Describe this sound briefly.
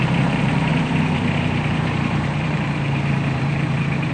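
Small engine of a miniature railway's diesel-outline locomotive running steadily as it hauls passenger cars away.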